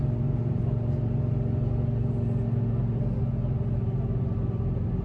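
Steady low drone and rumble of a moving vehicle's engine, running evenly without changing pitch.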